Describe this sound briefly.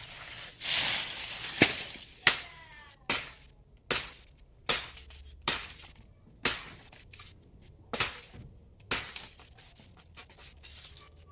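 A blade chopping into a coconut palm's crown.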